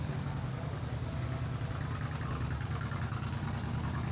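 Harley-Davidson motorcycle's V-twin engine idling steadily, with a low even pulse.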